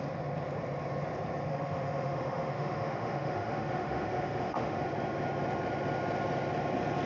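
Diesel locomotive engine running steadily as the locomotive creeps forward, a low hum with a few steady tones that grows slightly louder as it draws closer. A single sharp click about four and a half seconds in.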